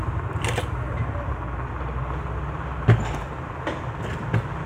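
A steady low rumble with a few light clicks and knocks, the sharpest about three seconds in.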